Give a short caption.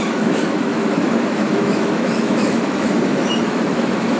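Tram running along its track, heard from inside the car: a steady rumble and hum of wheels on rails, with a few faint clicks.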